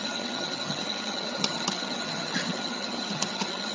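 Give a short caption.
Nokia 6111's navigation key clicking under a thumb, about a dozen small irregular clicks as the menus are stepped through, over a steady hiss with a thin high whine.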